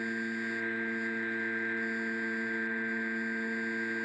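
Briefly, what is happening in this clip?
FPV quadcopter's brushless motors and propellers whining at a steady pitch, carrying the on-board camera.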